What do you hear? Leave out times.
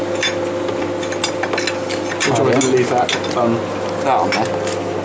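Spanners and loose metal engine parts clinking and tapping in irregular short clicks as the belt and pulley gear is worked off the front of a 2.5 TDI V6 engine, over a steady low hum.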